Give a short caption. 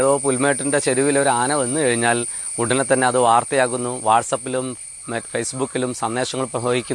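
A man talking in Malayalam throughout, with short pauses, over a steady high-pitched insect drone in the background.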